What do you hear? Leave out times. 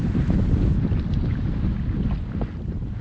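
Gusty wind buffeting a GoPro microphone on a kayak at sea.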